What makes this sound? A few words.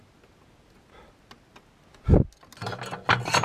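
handling noise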